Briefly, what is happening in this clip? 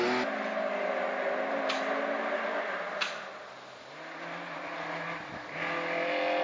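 Historic rally cars driven flat out along a gravel special stage, their engines revving up and down through the gears as they approach. Loud passes come one after another, the loudest with a sharp drop in pitch as the car goes by close.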